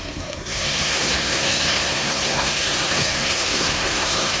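Dry white wine poured over toasted arborio rice in a hot pan sets off a sudden sizzle just under a second in, which then keeps on steadily: the risotto being deglazed.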